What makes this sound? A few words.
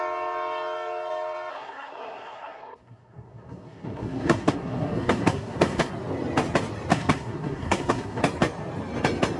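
train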